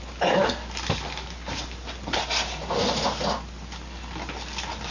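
Small plastic and metal parts of a spring-loaded model-train accessory being handled on a counter: a louder rustle or clatter about half a second in, a sharp click just after, then lighter taps.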